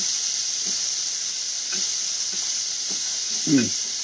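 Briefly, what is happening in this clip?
Chicken frying in oil in a cast-iron skillet: a steady sizzle.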